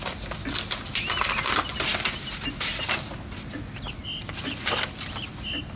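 Paper rustling and crackling as a letter is taken out and unfolded, loudest in the first half, with a clock ticking about once a second and a few short bird chirps.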